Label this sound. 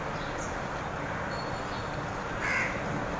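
crow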